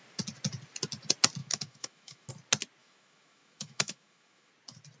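Typing on a computer keyboard: a quick run of keystrokes for about the first three seconds, then a pause and a few scattered keystrokes.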